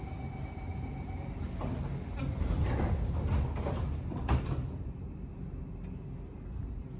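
Platform screen doors and the doors of an SMRT Kawasaki C151 train sliding shut, with a short warning tone in the first second and a half and a sharp knock as the doors close about four and a half seconds in, over the steady hum of the standing train.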